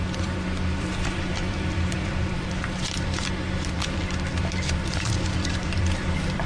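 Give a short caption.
Tarot cards being dealt and flipped over on a velvet cloth: scattered soft clicks and swishes of card stock.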